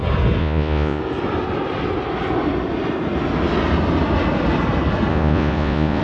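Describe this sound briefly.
Twin-engine jet airliner climbing out after takeoff, its engines giving a steady roar with a faint whine over it as it draws away.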